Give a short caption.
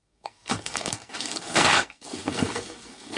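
Clear plastic bag crinkling and rustling, with quick irregular clicks, as a bag of small plastic bird drinkers is handled and opened.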